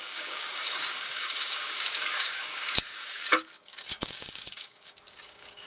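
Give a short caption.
Plastic parts of a Geberit flush valve clicking and knocking as they are handled and taken apart in a ceramic washbasin.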